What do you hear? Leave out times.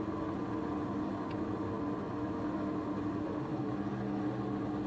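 Mini lathe running steadily as a spinning M16 tap hobs worm-gear teeth into an aluminium (dural) gear blank: a constant motor hum with the noise of the cut.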